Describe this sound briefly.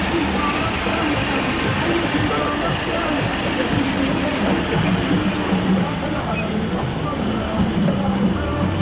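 Busy city street traffic: car and van engines passing close, with horns tooting and people's voices in the background.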